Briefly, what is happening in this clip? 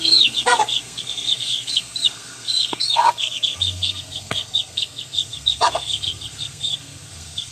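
A brood of young chicks peeping in quick, high, down-slurred cheeps, with a hen clucking among them.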